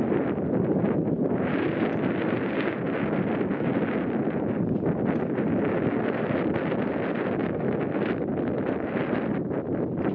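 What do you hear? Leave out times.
Wind buffeting the camera microphone.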